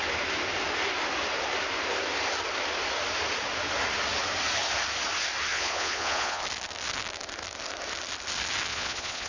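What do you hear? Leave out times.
Eurofighter Typhoon jet fighter, with its twin Eurojet EJ200 turbofans, taking off at full power: a loud, steady jet roar.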